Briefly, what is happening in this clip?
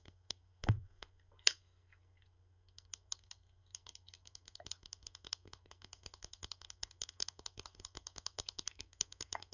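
Rapid fingernail tapping and clicking on a small hard cylindrical object held close to the microphone, in dense runs with short pauses.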